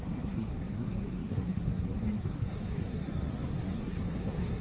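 Alstom Movia R151 metro train at a station platform, a steady low hum and rumble with no distinct knocks or chimes.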